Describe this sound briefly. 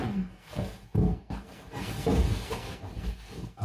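Cardboard boxes being handled and shifted: rustling and scraping of corrugated cardboard with a few knocks.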